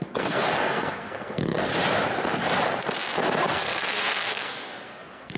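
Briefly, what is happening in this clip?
Fireworks display.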